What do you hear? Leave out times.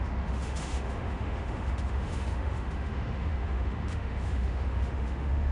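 Steady low rumble of outdoor street ambience with car traffic, and now and then a short crinkle of aluminium foil and a paper bag being handled.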